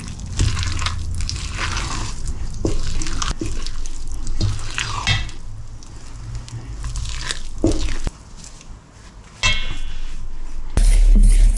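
Wooden spoon handle stirring sticky, shaggy bread dough in a stainless steel bowl: irregular wet tearing, squelching scrapes, with a few sharp knocks of the handle against the metal bowl.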